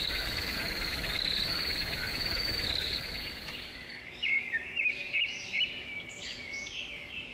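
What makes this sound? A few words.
crickets and birds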